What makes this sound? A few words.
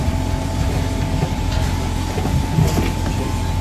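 motor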